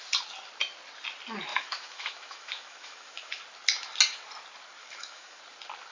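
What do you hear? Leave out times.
Metal fork clicking and scraping against grilled oysters' shells, with eating sounds, as a run of scattered sharp clicks.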